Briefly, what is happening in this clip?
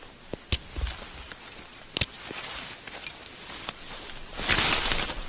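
Evergreen boughs and clothing rustling, with scattered small snaps and crunches, as a person crawls into a branch shelter on snow.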